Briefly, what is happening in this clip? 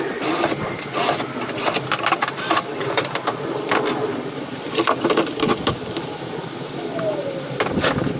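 Irregular clicks, taps and rattles of small parts and wire being handled while speakers and speaker wiring are fitted into a boat console.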